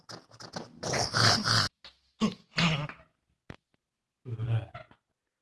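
A man making wordless vocal noises in a string of short bursts, the longest and loudest lasting about a second between a half and one and a half seconds in, each stopping abruptly.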